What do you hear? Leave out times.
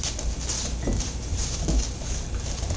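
Border collie puppies play-wrestling on a hard wooden floor: claws clicking and scrabbling and bodies scuffling in irregular bursts.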